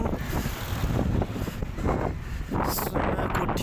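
Wind buffeting the microphone of a camera carried on a moving bicycle: a loud, steady low rumble, with street traffic underneath.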